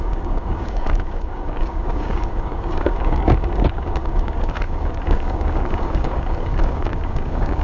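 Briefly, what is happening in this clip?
Wind rushing over a bike-mounted camera's microphone at racing speed, with the hiss of bicycle tyres on a wet road and frequent small rattling clicks.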